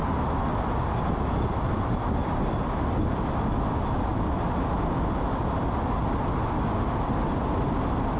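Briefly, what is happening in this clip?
Steady road noise of a car driving at a constant pace: tyre and engine noise without change, with a faint steady high tone above it.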